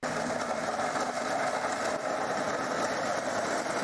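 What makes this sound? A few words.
backhoe loader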